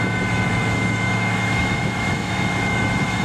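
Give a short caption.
Fire truck's engine and aerial-ladder hydraulics running steadily with a constant low drone and a steady high whine as the ladder boom lowers.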